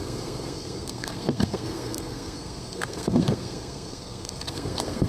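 Scattered light clicks of .22 LR cartridges being handled and pressed into a Ruger 10/22 magazine, a few at a time, over a faint steady hiss.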